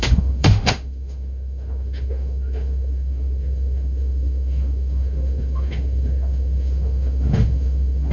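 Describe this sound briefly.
A wooden door being opened and handled.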